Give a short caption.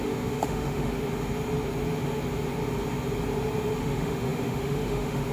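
Steady whirring hum of a running fan-driven machine, such as a room air conditioner, with a low tone held in it. A couple of faint light clicks sound over it.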